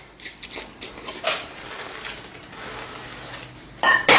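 Metal forks and knives clicking and scraping on ceramic dinner plates as two people cut and eat, with a louder clatter near the end.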